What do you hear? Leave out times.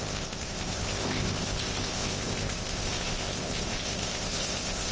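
Pork belly and aged kimchi sizzling steadily on a hot griddle, a continuous fine crackle of rendering fat.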